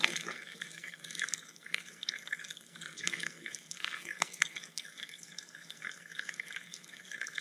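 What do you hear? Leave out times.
Small waterfall trickling and dripping into a shallow rock-lined bird pond, faint and steady, with a few sharper splashes.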